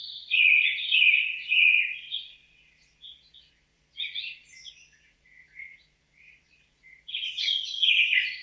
Walking through the forest, just in that time, some exciting birds started to have a hot discussion. Bird Singing with hot loud voices during the hot summer day.
ZOOM H4n PRO
Binaural Microphones
Slovenija, 23 June 2018